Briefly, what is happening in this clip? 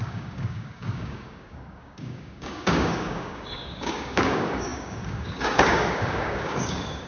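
A squash rally.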